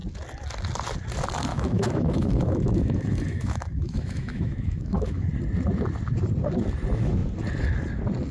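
Wind rumbling on the microphone, with crunching footsteps on loose, rough lava rock and faint voices of people nearby.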